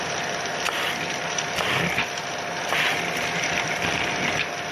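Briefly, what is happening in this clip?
Kärcher AD 4 Premium ash vacuum cleaner's 600-watt motor running with a steady whine, ash and small charcoal pieces crackling and rattling as they are drawn up the metal tube and hose.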